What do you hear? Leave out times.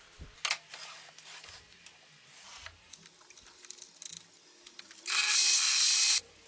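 Compact INGCO trim router running with a high whine.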